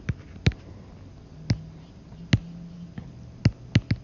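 Scattered sharp taps of a stylus on a tablet screen, about six of them spread over a few seconds.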